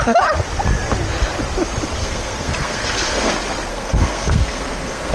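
Steady rush of a flooded, fast-flowing creek, with wind buffeting the microphone in a couple of low thumps about four seconds in.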